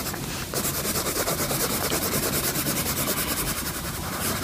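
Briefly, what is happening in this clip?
Colored pencil scratching quickly back and forth on paper as an area is shaded in, faint, in several spells with brief pauses between them.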